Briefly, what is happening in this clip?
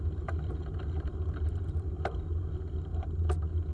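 Bicycle rolling along a paved path, heard through a handlebar-mounted camera: a steady low rumble of tyres and frame vibration, with scattered light clicks and rattles.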